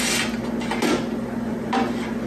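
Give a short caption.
Metal spatulas scraping and clacking on the steel top of a Blackstone electric griddle as it is scraped clean of food leftovers, with light sizzling from the hot surface.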